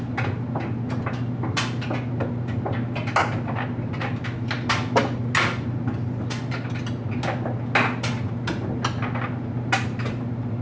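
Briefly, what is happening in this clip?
LG Mega Capacity clothes dryer running with a load of stuffed animals tumbling in the drum: a steady low hum, with irregular knocks and clacks as the load falls.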